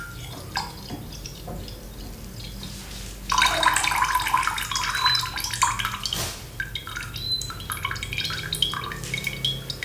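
Cooled sugar syrup being poured into a glass pitcher of lemon juice. A few trickles and drips come first, then a steady pour starts about three and a half seconds in and lasts about three seconds, followed by scattered drips.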